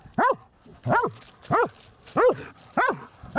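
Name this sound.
dog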